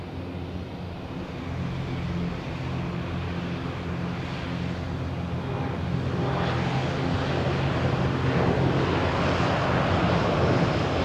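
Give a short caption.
Jet airliner's engines at takeoff power.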